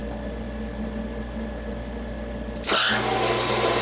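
A steady machine hum, then about three seconds in the metal lathe's spindle is switched on and the chuck spins up, the running noise jumping suddenly louder and staying steady.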